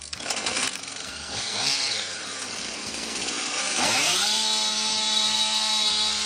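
Husqvarna 55 two-stroke chainsaw being started. It catches about half a second in, revs up briefly and drops back, then about three and a half seconds in is revved to full throttle and held steady while the chain oiler is checked for oil flung off the bar.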